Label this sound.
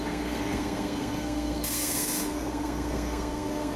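hum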